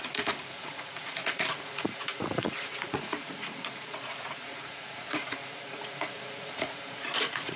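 A cardboard shipping box being opened by hand: scattered sharp clicks and taps of long fingernails on the cardboard, with scraping and rustling as the sealing tape is peeled off and the flaps are pulled open.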